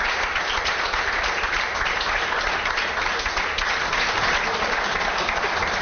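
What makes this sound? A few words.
applause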